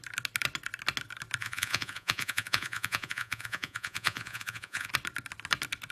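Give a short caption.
Fast, continuous typing on a 60% mechanical keyboard with Kailh Box Speed Ultimate linear switches in an aluminium case on an aluminium plate. It makes a dense run of clacky keystrokes with a higher-than-normal pitch on the upstroke, and it sounds fairly standard despite the switches' noise-reduction springs.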